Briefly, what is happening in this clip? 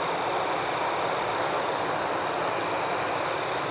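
Night-time chorus of insects: a steady high trill that breaks off briefly now and then, with quick pulsing chirps above it, over a soft outdoor hush.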